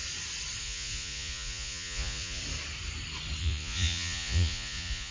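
Steady high hiss of outdoor forest ambience under a low, uneven rumble, with a few soft thumps about three and a half to four and a half seconds in.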